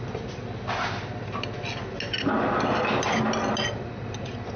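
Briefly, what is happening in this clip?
Spoons and forks clinking and scraping against ceramic plates as people eat, in many short scattered clicks.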